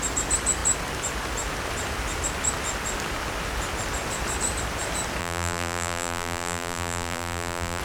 Utena, Lithuania, it's raining under the lime-tree
standing under the lime-tree and listening summer rain